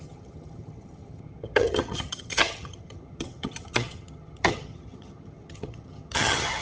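Hard plastic clicks and knocks as the lid and the LINKChef hand-blender motor unit are fitted onto a mini chopper bowl, scattered over a few seconds. Near the end comes a louder rush of noise about a second long that fades away.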